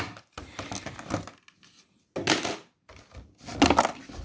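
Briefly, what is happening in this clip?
Cardboard collection box and its clear plastic blister tray being opened and handled: irregular crinkling, rustling and light knocking of plastic and card, with a few short pauses.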